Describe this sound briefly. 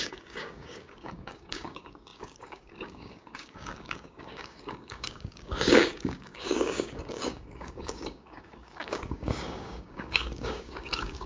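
Two people eating steamed pork momos close to the microphone: irregular wet chewing, smacking and biting clicks, with a few louder mouth noises now and then.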